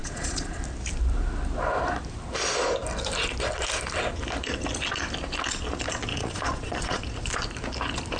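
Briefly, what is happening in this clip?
Close-miked eating sounds: biting and chewing pieces of braised pork back rib and kimchi, with wet, squishy mouth sounds and many short sharp clicks.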